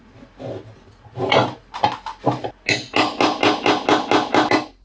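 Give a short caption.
Metal parts of a restored antique box iron clicking and clinking against each other and the workbench as it is reassembled by hand with a screwdriver.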